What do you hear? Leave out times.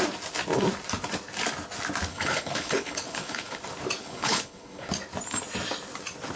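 Small dog whining, impatient to get into a cardboard delivery box.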